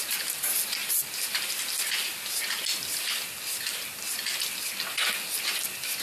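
Bull terrier licking a cat's fur: irregular soft wet licks and tongue clicks, one louder than the rest about five seconds in.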